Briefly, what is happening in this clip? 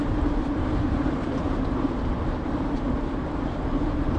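Bicycle rolling steadily along pavement: a constant tyre hum over a low rumble, without a break.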